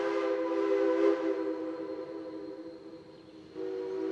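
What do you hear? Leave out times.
Steam locomotive's chime whistle sounding a chord of several notes in repeated blasts: a long blast, a short one, another long one and a short one.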